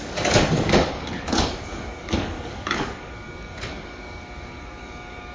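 A run of six short hissing bursts from a Mugunghwa-ho passenger train standing at the platform before departure, over a steady low hum.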